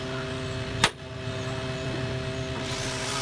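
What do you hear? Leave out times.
Claw hammer driving nails into wooden bed slats.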